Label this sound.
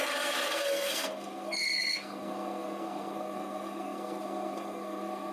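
bandsaw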